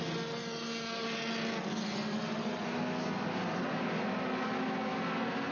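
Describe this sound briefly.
A pack of four-cylinder Super 4 dirt-track race cars running at speed around the oval, several engine notes overlapping in a steady, continuous sound.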